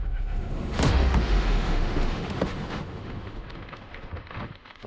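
A low rumble, then a sharp explosion about a second in that dies away slowly in a long rumble.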